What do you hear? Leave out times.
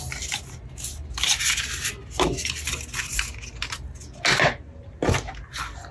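Cardboard and plastic packaging handled by hand: scattered clicks, taps and rustles as small boxes and blister packs are turned over and opened.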